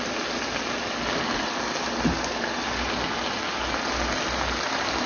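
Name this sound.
frying food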